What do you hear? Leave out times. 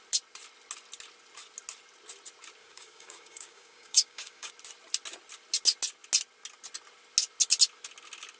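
Metal spatula scraping and clinking against an aluminium wok while a chunky tomato-sauce stew of chicken, carrots and potatoes is stirred.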